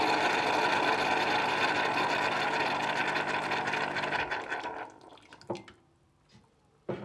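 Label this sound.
espresso machine steam wand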